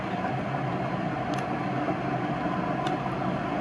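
Steady mechanical background hum of a workshop, like a fan or ventilation unit running, with two faint clicks from the small pressure transducer being handled.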